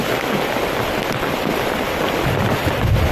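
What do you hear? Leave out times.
Heavy rain falling steadily on a plastic tarp and the surrounding forest, with many close drop impacts.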